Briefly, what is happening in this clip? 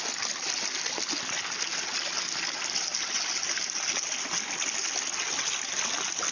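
Fast-flowing floodwater pouring and splashing over stones in a canal, heard up close as a loud, even rush.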